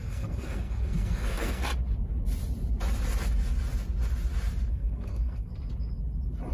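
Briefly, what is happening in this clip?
A cloth wiping and rubbing hard plastic surfaces in short, irregular strokes, over a steady low rumble.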